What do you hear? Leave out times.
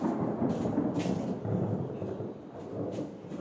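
A long, loud roll of thunder, a deep rumble that slowly fades.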